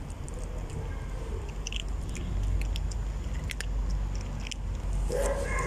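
Cat crunching dry kibble: scattered sharp crunches as it chews, over a low rumble. Near the end comes a brief pitched call.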